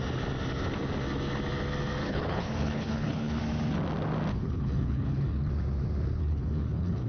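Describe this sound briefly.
Onboard sound of single-cylinder 150–160 cc motorcycles held at full throttle on a top-speed run, the engine note high and climbing slowly, with wind rushing over the microphone.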